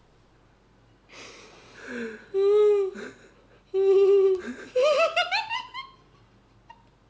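A woman stifling laughter with her lips pressed shut. There is a breathy puff, then two held, muffled hums, then a run of high giggles that climbs in pitch before it breaks off.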